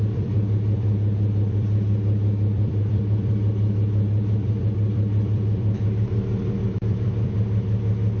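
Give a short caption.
A 4.3L Vortec V6 heard at the tailpipe through a Gibson 3-inch cat-back exhaust with a packless muffler, warmed up and idling.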